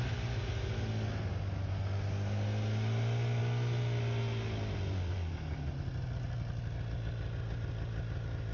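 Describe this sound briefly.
Snowmobile engine running under way, heard from the rider's seat, at a steady pitch.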